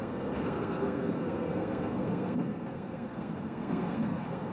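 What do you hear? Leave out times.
Düwag N8C-NF articulated tram running along its line, heard from on board: a steady rumble of wheels on rails and running gear.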